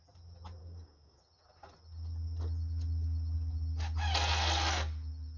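Cordless power driver running a screw into the wooden wall framing in one short burst of just under a second, about four seconds in, over a steady low hum.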